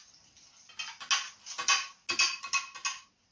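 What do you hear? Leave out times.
Metal wire whisk clinking and scraping against a glass baking dish, beating eggs with chopped green onion and tomato. The strokes come in uneven bursts of quick clinks with short pauses between.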